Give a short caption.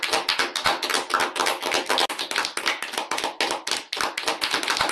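Applause: many people clapping their hands, heard as a dense, steady patter of claps over a video call.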